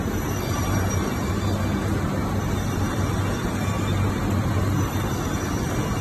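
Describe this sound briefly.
Flooring UV coating line running: a steady, unbroken machine noise with a low hum underneath, from the conveyors, curing unit and sander working together.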